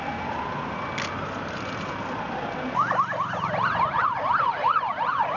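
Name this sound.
siren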